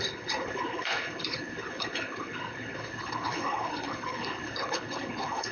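Light metallic clicks and ticks of a T-handle hex key working the Allen screws out of an Agilent IDP7 scroll pump's housing, scattered and irregular, the sharpest about a second in.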